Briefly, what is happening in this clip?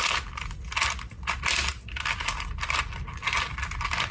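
A plastic Rubik's-type puzzle cube being turned by hand.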